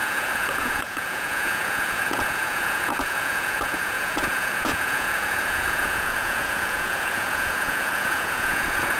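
Steady rushing of whitewater river rapids, with several sharp clicks scattered through the first half and one more near the end.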